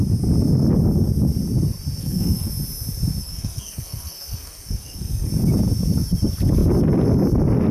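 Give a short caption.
Wind buffeting the microphone.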